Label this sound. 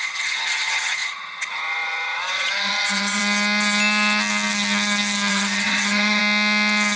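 rotary tool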